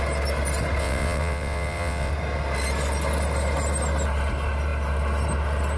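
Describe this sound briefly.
Mini bulldozer at work: its engine runs steadily with a strong low drone, under a high, whining tone that slowly rises and falls.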